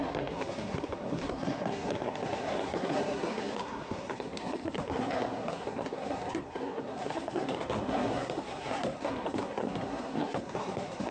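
Fireworks and firecrackers going off without a break: a dense, continuous crackling din, with many sharp bangs standing out, a few louder reports among them.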